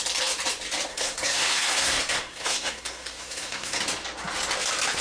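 Translucent plastic protective sleeve being pulled off a new foldable PC, crinkling and rustling, with a longer, louder swish about one and a half seconds in.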